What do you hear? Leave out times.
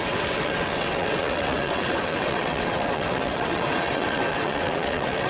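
Freight train of covered hopper cars rolling past close by: the steady noise of steel wheels on rail, with a faint steady high squeal.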